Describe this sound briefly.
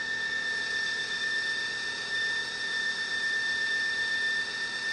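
Drive motors of a Meade DS114 telescope's motorized mount slewing toward its first alignment star: a steady, even high-pitched whine that holds one pitch.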